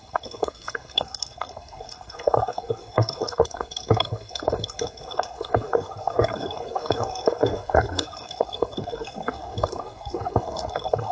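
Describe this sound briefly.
Underwater sound heard through a submerged camera.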